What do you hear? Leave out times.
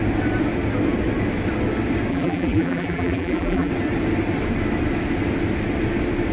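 Combine harvester running steadily while harvesting corn, heard from inside its cab: a constant, unbroken drone of engine and machinery.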